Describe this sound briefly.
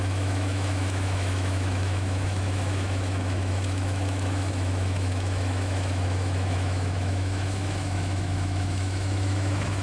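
PRINOTH AHWI Raptor 800 tracked forestry mulcher, with its 640 hp engine, working under load: the front mulching rotor grinds stumps and woody debris into the soil. It makes a loud, steady, deep drone.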